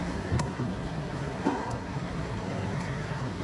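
Steady din of a busy fish market with a low motor hum underneath, and two sharp knocks, about a second and one and a half seconds in, from a large knife chopping skipjack tuna on a wooden block.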